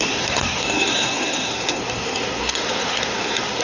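Blacksmith's coal forge fire burning under a blown air draft: a steady rushing hiss with a faint whine, and the coals crackling and popping, with two sharp pops in the first second.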